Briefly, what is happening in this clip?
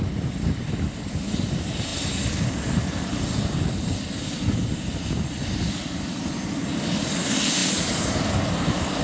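Airbus H145 helicopter's twin turboshaft engines running on the ground: a steady turbine rush over a low rumble, with the high hiss swelling several times.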